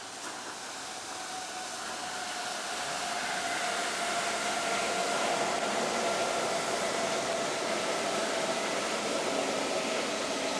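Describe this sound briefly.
Osaka Monorail trains passing on the elevated beam.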